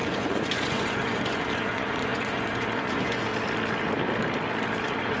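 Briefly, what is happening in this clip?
A boat's engine running steadily with a low hum, under the hiss and splash of a garden hose spraying water onto a plankton net and into a bucket.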